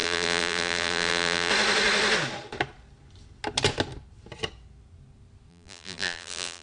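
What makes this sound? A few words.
blender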